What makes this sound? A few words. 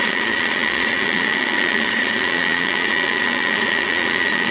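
wood lathe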